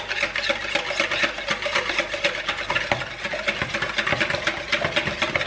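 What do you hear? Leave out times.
Wire whisk beating raw eggs by hand in a bowl: a fast, steady, continuous run of light clicks and taps as the whisk strikes the bowl and churns the eggs.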